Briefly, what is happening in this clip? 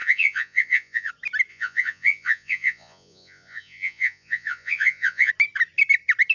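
Yellow-vented bulbul singing.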